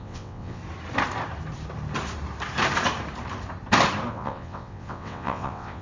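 Rustling, crackling bursts from a large white plastic sheet being handled, with a sharp snap about three and a half seconds in.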